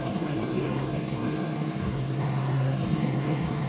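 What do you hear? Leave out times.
Ride-on litter vacuum cart running, its engine and suction blower giving a steady mechanical hum as it vacuums litter through the big overhead hose. The engine note shifts up and down a little now and then.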